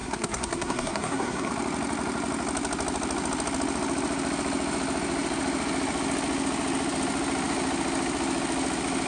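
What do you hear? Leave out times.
An old single-cylinder diesel engine catching and running up to speed.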